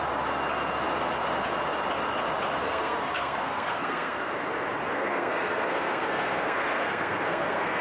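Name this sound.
jet engine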